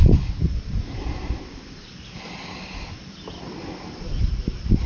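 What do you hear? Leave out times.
Irregular low rumbling and dull thuds of handling noise from the rod and reel being worked, with a few sharp clicks.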